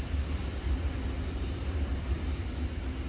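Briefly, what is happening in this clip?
Intermodal freight train passing close by behind an electric locomotive.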